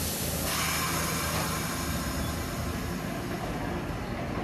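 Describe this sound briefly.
R62A subway train running on the rails.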